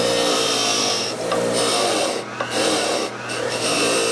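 A bench grinder's steel wire wheel rasping against an aluminum casting sprue, with a few brief breaks, over the steady hum of the grinder motor. The wheel is scrubbing off the casting's rough frosted skin, which the speaker thinks is aluminum oxide.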